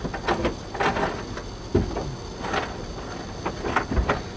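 Irregular rustling, scraping and light knocks from work inside a car, over a steady high insect buzz.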